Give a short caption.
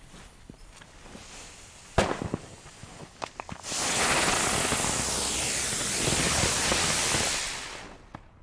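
Xplode Smoke Bird smoke firework going off.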